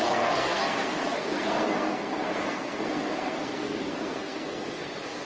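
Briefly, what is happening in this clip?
Beechcraft King Air 350 (B300) twin turboprop on approach and landing, its two Pratt & Whitney PT6A-60A turboprops and propellers droning steadily.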